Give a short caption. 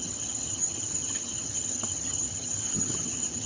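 Crickets trilling in a steady, evenly pulsing high-pitched chorus.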